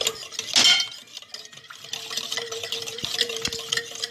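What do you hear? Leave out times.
A whisk beating milk, eggs and sugar in an enamel pot: rapid scraping and clinking strokes against the pot.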